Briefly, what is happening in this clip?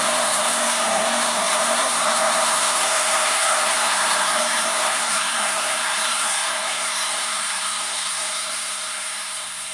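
Homemade tractor's four-cylinder VAZ classic (Lada) petrol engine running under load while pushing snow with a front blade.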